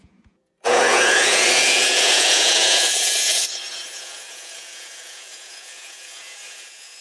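Electric miter saw switched on about half a second in, its motor whining up to speed and running loud for about three seconds, then dropping off suddenly to a much quieter steady hiss.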